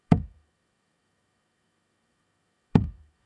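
Two steel-tip darts striking a Winmau bristle dartboard, each a sharp thud, about two and a half seconds apart.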